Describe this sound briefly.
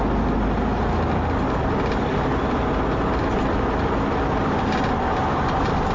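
Car driving at highway speed: steady engine and road noise, with a faint whine that slowly rises in pitch through the first two-thirds.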